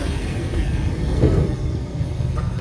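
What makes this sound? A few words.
train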